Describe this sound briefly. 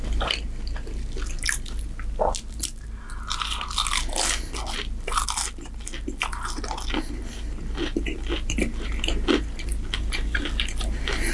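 Close-miked biting and chewing of a crisp fried pastry pocket: many short crunches and clicks in quick succession.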